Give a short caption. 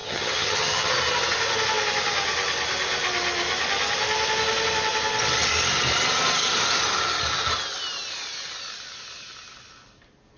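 Power drill running a long 13/64-inch bit through a hollow metal door, its pitch wavering as it cuts.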